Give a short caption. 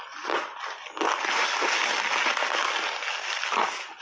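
Ice cubes coated in dry matcha powder being bitten and chewed.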